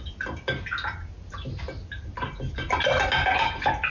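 A wooden stick stirring baking soda into water in a glass container, tapping and clinking against the glass as the water swishes. The taps come quicker and loudest a little past two and a half seconds in.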